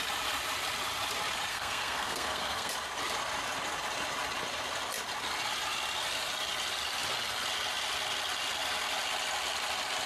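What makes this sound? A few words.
lawn mower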